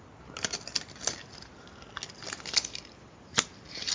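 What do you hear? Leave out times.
A single sharp snip of side cutters biting into an 18650 cell's plastic wrapper.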